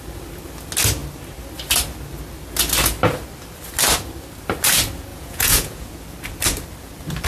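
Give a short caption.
A chef's knife scoring proofed brioche rolls on a parchment-lined metal baking tray.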